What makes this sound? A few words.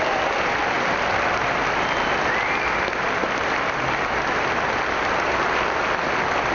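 applause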